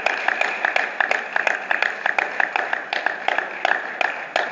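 A steady series of sharp taps, about three a second, over the murmur of a busy sports hall.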